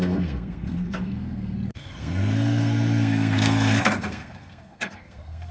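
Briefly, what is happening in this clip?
Motorcycle engines running and revving as the bikes are ridden up an aluminium loading ramp into a pickup bed.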